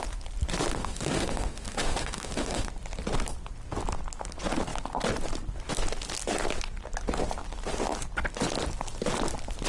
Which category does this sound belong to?
Sound effects > Human sounds and actions